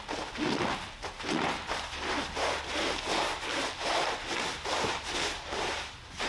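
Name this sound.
scrub brush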